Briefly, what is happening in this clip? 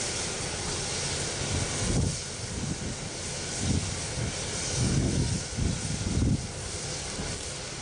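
Steam hissing steadily from a standing 0-6-0 steam switcher locomotive, the 1923 Montreal Locomotive Works-built former Essex Terminal Railway No. 9. The high hiss swells and eases, with irregular low thuds now and then.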